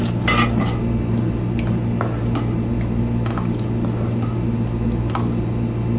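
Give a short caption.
A spoon stirring thick kadhi in a cooking pot, with a few short knocks and scrapes of the spoon against the pot over a steady low hum.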